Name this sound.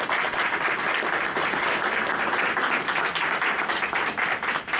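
applause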